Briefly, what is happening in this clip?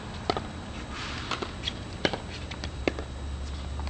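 Pickleball rally.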